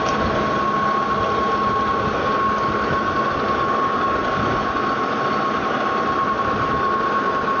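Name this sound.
metal lathe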